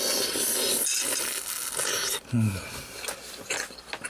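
A person eating a piece of beef from short-rib soup, with loud, wet mouth noises for about two and a half seconds close to the microphone, then an appreciative 'mm'.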